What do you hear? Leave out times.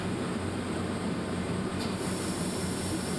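Monte Generoso rack railway railcar running steadily uphill, heard from inside the carriage: a continuous drone with a low hum.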